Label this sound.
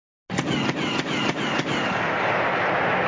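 autocannon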